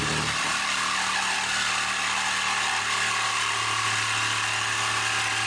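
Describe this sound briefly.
Cordless power saw cutting through the steel chassis rail of a VW Kombi.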